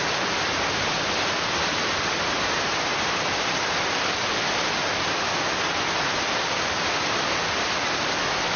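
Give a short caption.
Steady heavy rain falling on forest foliage, an even hiss with no pauses.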